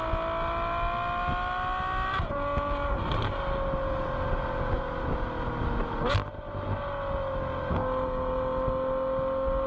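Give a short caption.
Ferrari F12's V12 engine heard at its exhaust tips while the car is driven. The pitch climbs steadily through the gears.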